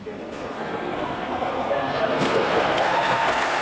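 Studio audience applauding. The applause builds over the first two seconds or so and then holds steady, with a few voices over it.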